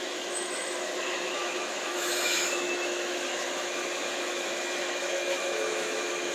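JR West 115-series electric train rolling slowly through a station: steady wheel-on-rail and running noise, with a brief hiss about two seconds in. The sound cuts off suddenly near the end.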